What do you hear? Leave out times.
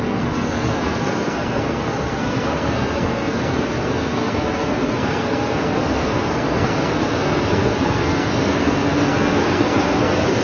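Heavy diesel construction machinery running and working.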